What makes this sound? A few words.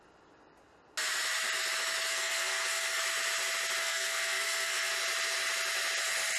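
angle grinder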